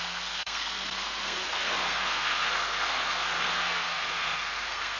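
A model train's electric motor and wheels whirring along the track, heard through a steady hiss. The sound grows louder from about two seconds in as the train nears. The sound cuts out for an instant just under a second in.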